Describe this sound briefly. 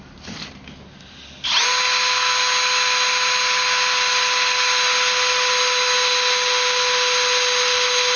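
Milwaukee 2802 cordless drill running a step drill bit into steel tubing: a steady motor whine whose pitch sags a little under the cutting load.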